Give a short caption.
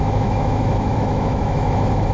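Piper PA-28 light aircraft's piston engine and propeller droning steadily at approach power, heard inside the cabin.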